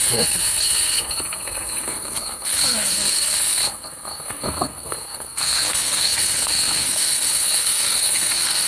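Night-time insect chorus: crickets chirping steadily in a high, pulsing trill. The trill thins out briefly twice in the middle.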